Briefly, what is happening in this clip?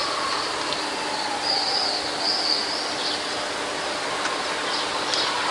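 Swallows flying overhead giving rapid, high-pitched twittering calls throughout.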